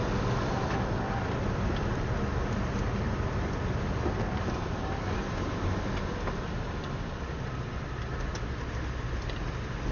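Car driving along a road, a steady mix of engine and tyre noise heard from inside the cabin, with a few light clicks.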